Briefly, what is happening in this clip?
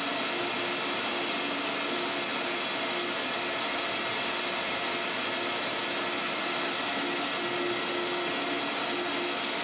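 Vutek UV-curable flatbed printer running while it prints on rigid sign board: a steady machine whir of fans and drives, with a low hum that keeps cutting in and out.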